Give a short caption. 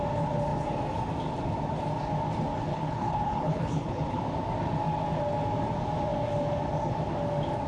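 SMRT C151C Kawasaki-CRRC Sifang electric multiple unit running at speed between stations, heard from inside the passenger car: a steady rumble of wheels on rail with a faint whine that wavers slightly in pitch and a few light clicks.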